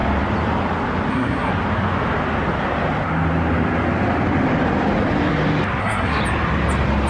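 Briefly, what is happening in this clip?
Steady outdoor street noise coming in through an open screen door, with passing traffic.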